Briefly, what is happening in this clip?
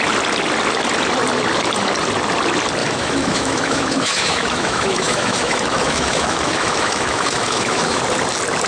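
Deep-fryer oil sizzling and bubbling steadily around breaded croquette toast. A few sharp metal clinks from tongs and a wire strainer come late on.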